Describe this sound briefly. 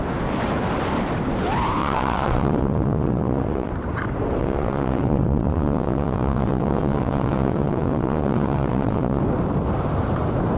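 Steady rush of airflow buffeting a selfie-stick camera's microphone during tandem paraglider flight.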